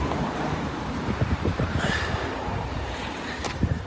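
Wind buffeting the microphone, uneven low rumbling gusts over a steady hiss.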